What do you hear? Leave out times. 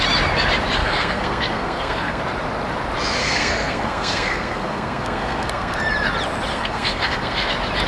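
Background birds calling, monk parakeets and black-headed gulls.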